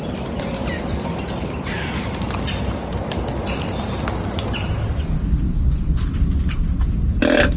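A deer grunt call blown once near the end: a short, deep, burp-like grunt imitating a buck, meant to draw a deer in. Before it, only faint rustles and small ticks in the woods.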